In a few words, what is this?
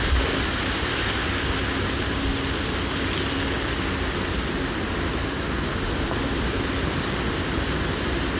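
bird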